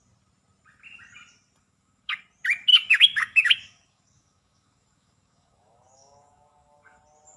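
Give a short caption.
Olive-winged bulbul singing.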